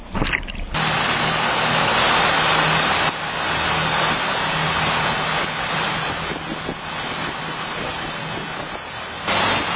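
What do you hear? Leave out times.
Rushing, splashing water from a sports boat's wake over a faint steady hum from the boat's engine.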